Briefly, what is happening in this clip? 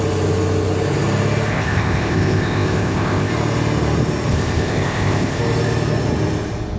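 Boat engine running steadily at speed, with water rushing past the hull.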